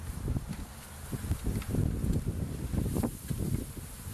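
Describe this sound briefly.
A mass of honeybees from a wild colony buzzing in the air as the colony is tipped out of a bucket onto a sheet in front of a hive.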